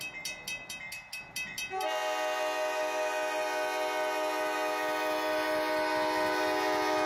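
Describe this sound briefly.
New Haven 2019 diesel locomotive's multi-note air horn sounding the grade-crossing signal: long, long, short, long, with the last blast held and growing louder as the train nears.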